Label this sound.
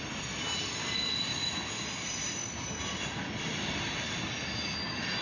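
freight train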